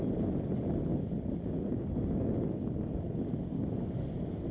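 Loud, steady wind rumble on the microphone over a sportfishing boat's triple outboard engines running in gear, with water churning at the stern.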